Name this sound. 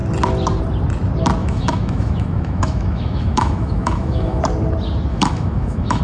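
clicks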